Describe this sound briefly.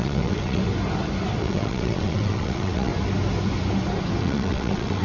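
Electric BTS Skytrain train running, heard from inside the carriage.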